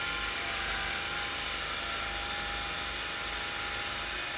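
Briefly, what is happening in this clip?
1974 Cushman Trackster's engine running steadily under way, its pitch wavering a little as the throttle and load change.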